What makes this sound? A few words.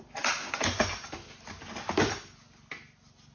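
plastic sheeting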